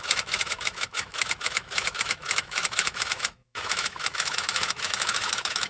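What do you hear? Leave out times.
Rapid typing.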